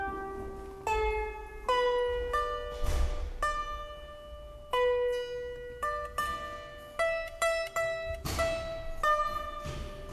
refrath, mohnweg, waldorfschule, musiktrakt
nachmittags in schulkorridor, spielen einer tischharfe, schritte und türen
soundmap nrw - social ambiences - sound in public spaces - in & outdoor nearfield recordings